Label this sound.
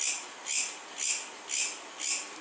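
katydid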